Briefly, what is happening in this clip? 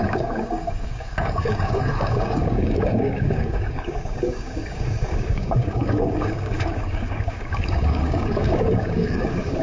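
Water sloshing and gurgling as heard by a camera held underwater beside a shark cage, muffled and uneven.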